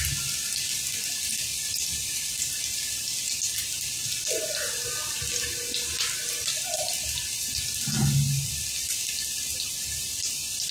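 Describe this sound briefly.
Garlic cloves frying in hot mustard oil.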